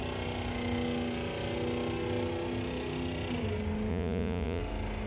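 Car engine held at high revs, its pitch steady and then dipping slightly about three and a half seconds in.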